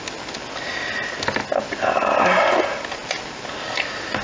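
Paper and tape being handled on a craft table: a few light clicks, a brief rustle about two seconds in, then three sharp separate clicks.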